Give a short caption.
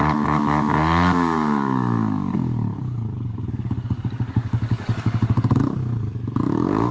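125 cc motorcycle with a newly fitted aftermarket exhaust, its engine blipped from idle.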